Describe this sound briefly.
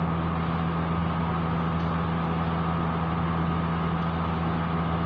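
Steady low mechanical hum over an even background noise.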